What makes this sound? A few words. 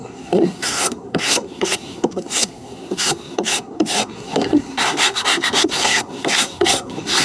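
hive tool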